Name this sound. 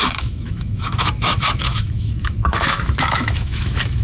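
hand saw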